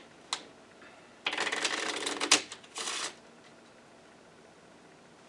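A deck of playing cards being shuffled in the hands: a brief rustle, then a rapid run of card flicks lasting about a second, and a shorter second run just after.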